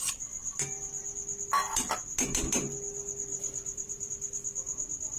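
Steel spoon clinking and scraping against steel bowls while scooping out yogurt: a scatter of sharp clinks in the first three seconds, some leaving the bowl ringing briefly.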